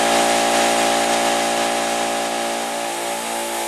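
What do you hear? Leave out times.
Air compressor motor running steadily, with an even hiss of air over its hum.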